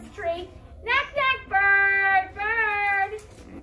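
Young children singing a short phrase in high voices, with a few long held and wavering notes in the middle; the singing stops about three and a half seconds in.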